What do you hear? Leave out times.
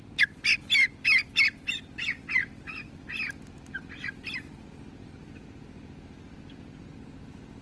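A young chicken squawking: a few scattered calls.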